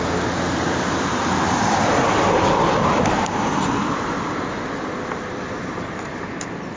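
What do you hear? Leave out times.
A motor vehicle driving past.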